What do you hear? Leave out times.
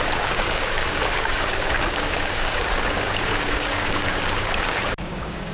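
Spring water running in a steady stream.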